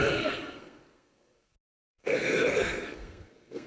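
Rough lake surf breaking on a sand beach: three surges of rushing water, each starting suddenly and fading away, about two seconds apart.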